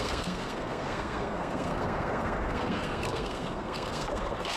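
Wind buffeting the microphone and surf water washing around, with a hooked speckled trout splashing at the surface as it is reeled in close; a few sharper splashes stand out in the last couple of seconds.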